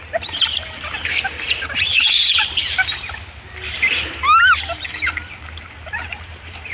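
High-pitched animal calls: two short arching calls, one near the start and one about four and a half seconds in, with scattered chirps between them and a louder burst about two seconds in, over a low steady hum.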